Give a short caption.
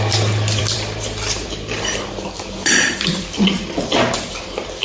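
Metal forks clinking and scraping on plates of chow mein while people eat fast.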